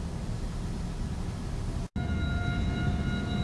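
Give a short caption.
Steady low machinery rumble and wind-like hiss of ships at a quay.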